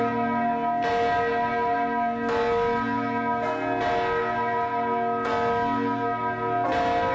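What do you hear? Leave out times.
Several large church bells swinging and ringing together.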